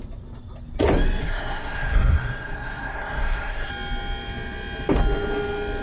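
Electric-hydraulic pump motor of a delivery truck's tuck-under lift gate running with a steady whine for about six seconds. It starts with a clunk about half a second in, gives a knock partway through, and stops with another clunk near the end.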